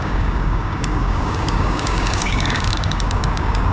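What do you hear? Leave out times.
Wind buffeting the microphone in a steady rumble.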